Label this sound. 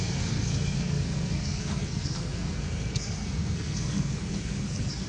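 ambient noise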